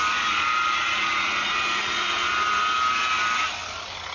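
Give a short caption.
DeWalt variable-speed rotary buffer running steadily with a white foam pad, polishing rubbing compound on a freshly painted motorcycle fuel tank.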